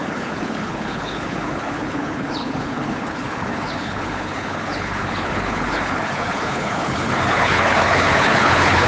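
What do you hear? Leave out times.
Street traffic noise with a low engine hum.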